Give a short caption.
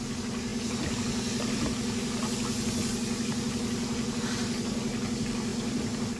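Shaktiman (licence-built MAN 415) military truck's diesel engine idling steadily soon after a cold start, after years of standing.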